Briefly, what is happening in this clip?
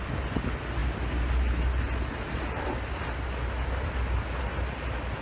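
Wind buffeting the microphone over the steady low rumble of a boat's engine and water rushing past the hull.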